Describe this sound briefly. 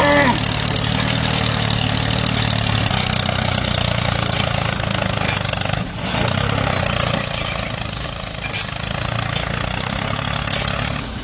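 Tractor engine running steadily at an even speed, dipping briefly a few times.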